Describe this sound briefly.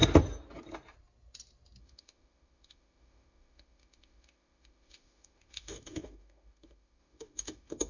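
Small steel bolts and a nut driver clicking and clinking against a bronze pump housing as new bolts are started and run into their holes.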